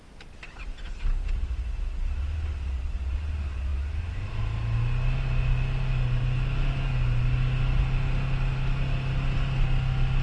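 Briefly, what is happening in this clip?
Side-by-side UTV engine running.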